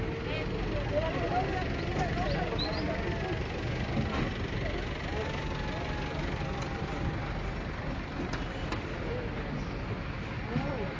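Indistinct voices of people talking over a steady low rumble, with no distinct event standing out.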